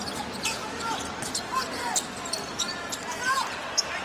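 Live basketball game sound on a hardwood court: the ball being dribbled, with short sharp sneaker squeaks and a steady murmur of the arena crowd.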